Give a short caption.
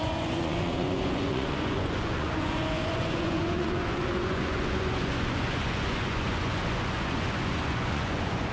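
Nissan Skyline R34 GT-R and Toyota Supra MKIV running flat out side by side in a roll race.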